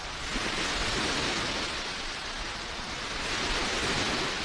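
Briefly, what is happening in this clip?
Small waves washing onto the shore.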